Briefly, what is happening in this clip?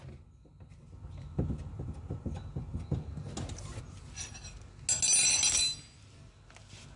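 Hand tools and metal fasteners clicking, knocking and clinking while the bolt and nut on the spin-dryer motor pulley of a twin-tub washing machine are undone.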